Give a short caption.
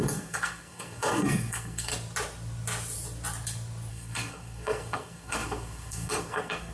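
Metal ceiling electrical box being screwed to a wooden joist: scattered knocks and clicks of handling.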